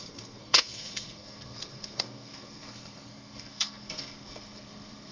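A few irregular sharp clicks and taps, the loudest about half a second in, over a steady low hum.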